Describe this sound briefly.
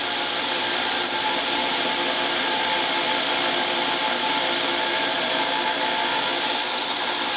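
Belt grinder running steadily while a knife blade is ground on its rotary platen wheel to convex the bevels.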